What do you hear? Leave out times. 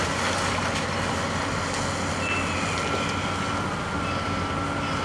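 Tracked excavator running steadily with a constant whine while it tears down a wood-frame house.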